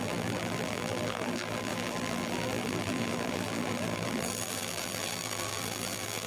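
Sawmill machinery running with a steady noise. A little past halfway, a high whine of several steady tones joins for about three seconds as the saw cuts into a log.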